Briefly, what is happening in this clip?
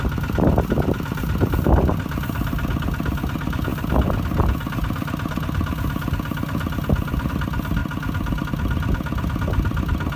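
Kubota ZT155 walk-behind tractor's single-cylinder diesel engine running steadily while it hauls a loaded trailer through a muddy paddy.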